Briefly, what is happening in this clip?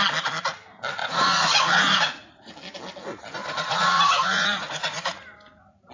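Domestic geese honking: runs of repeated nasal calls in several bouts, broken by short pauses.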